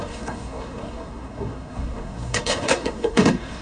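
Hands handling and opening a Panini Immaculate trading-card box: a few light clicks and taps of the box being worked open, the loudest about three seconds in, and another near the end.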